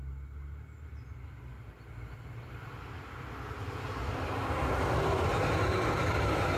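Frankfurt U-Bahn light-rail train approaching and passing close on ballasted track, its wheel and rail noise swelling from about two and a half seconds in and loudest near the end.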